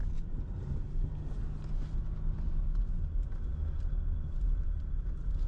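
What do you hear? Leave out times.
Jeep Wrangler driving slowly through deep snow, heard from inside the cab: a steady low engine and drivetrain rumble.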